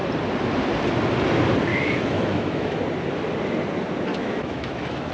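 Surf washing against a rocky shore, a steady wash of noise, with wind on the microphone.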